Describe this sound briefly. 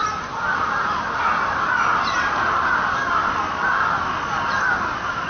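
Many birds calling at once.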